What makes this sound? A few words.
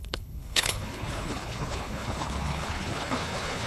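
fire, water wheel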